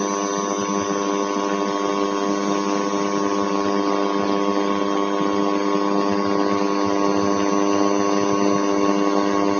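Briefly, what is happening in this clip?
Leica RTC360 laser scanner running a scan.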